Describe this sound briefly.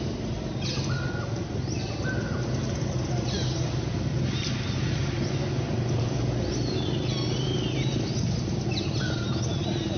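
A motor engine running steadily, slowly growing louder.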